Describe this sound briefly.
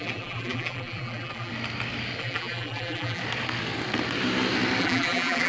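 HO-scale model PCC streetcar running along its track.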